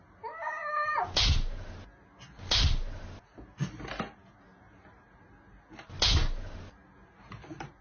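Domestic cat in a standoff with another cat: a short wavering yowl, then loud hisses about one, two and a half and six seconds in, with a few softer hisses between.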